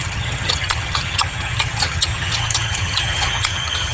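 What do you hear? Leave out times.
A person biting and chewing a small roasted sparrow, with sharp, irregular crunches of its bones over a steady low hum.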